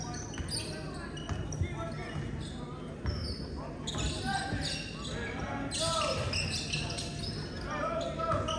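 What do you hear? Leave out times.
A basketball dribbling and bouncing on a hardwood gym floor during play, with players' and spectators' voices in the large hall.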